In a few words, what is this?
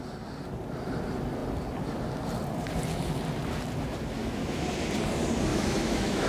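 rushing water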